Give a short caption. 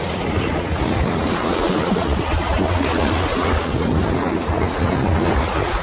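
Small waves washing and lapping onto a sandy shore, with wind buffeting the microphone.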